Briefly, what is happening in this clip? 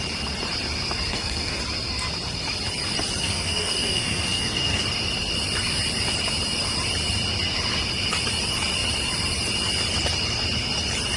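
Night insect chorus: crickets trilling steadily at two high pitches.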